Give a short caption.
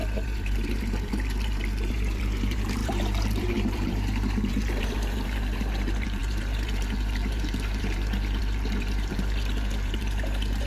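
Steady running and splashing water of a koi pond's circulation, over a constant low hum, with a few small sharp clicks.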